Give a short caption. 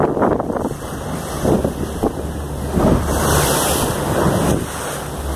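Wind buffeting the microphone over the wash of the sea, in irregular gusts.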